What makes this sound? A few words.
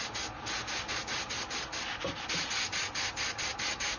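rubbing on lathe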